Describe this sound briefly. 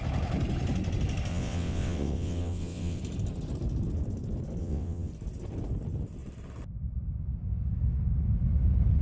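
1974 Volkswagen Weekender bus's air-cooled flat-four engine running as the bus drives off, with wind buffeting the microphone.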